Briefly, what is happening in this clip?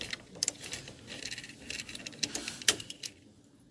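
Handling noise from a phone held against cloth: fabric rubbing and brushing over the microphone, with several sharp clicks and knocks.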